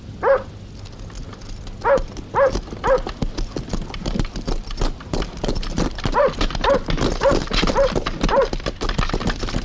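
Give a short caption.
A dog barking in short bursts of three to five barks.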